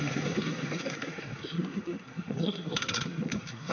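John Deere riding lawn tractors running at idle, a rough low hum, with a few sharp clicks about three seconds in and again near the end.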